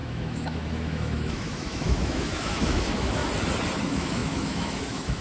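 City street traffic with wind buffeting the microphone in gusts. A low steady vehicle hum fades out after about a second and a half.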